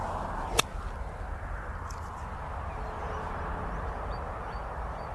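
A single sharp click of a blade five iron striking a golf ball, about half a second in, over a steady low background rumble.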